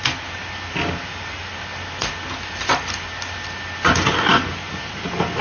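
K'nex plastic rods and connectors being handled and snapped together: faint scattered plastic clicks, with a busier run of clicks and rattles about four seconds in.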